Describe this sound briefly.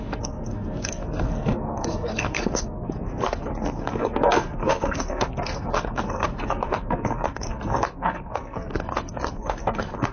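Close-miked chewing and biting of mouthfuls of Korean dumplings, a steady run of short wet mouth clicks.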